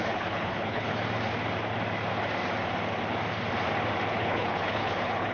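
Farm machinery, a tractor-driven ensilage cutter, running steadily: an even mechanical din with a steady low hum and no breaks.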